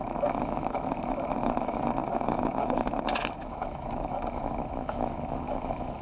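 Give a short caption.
Riding noise from a camera mounted on a road bike on a climb: a steady rush of wind over the microphone with tyre-on-tarmac rumble.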